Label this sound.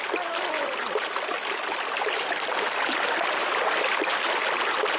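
stream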